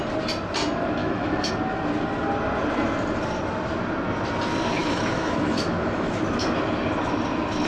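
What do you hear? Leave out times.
Tram running on its rails and gathering speed: the traction motors' whine rises slowly in pitch over a steady rolling rumble, with scattered sharp clicks from the wheels on the track.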